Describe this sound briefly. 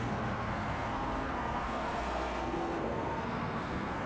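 An Airbus A380-841's four Rolls-Royce Trent 970 turbofans at takeoff thrust during its takeoff roll.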